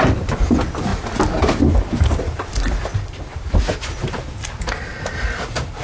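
Footsteps and scattered light knocks at irregular intervals in a small wooden room, with a faint low rumble underneath.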